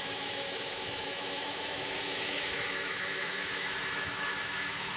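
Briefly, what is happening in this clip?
Radio-controlled scale model SA 315B Lama helicopter running: a steady high engine whine and rotor noise.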